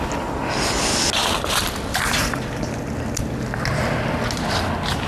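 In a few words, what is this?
ambience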